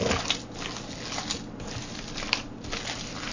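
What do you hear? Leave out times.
Hands squeezing and kneading a raw ground beef and pork meatball mixture in a stainless steel bowl: irregular wet squishing.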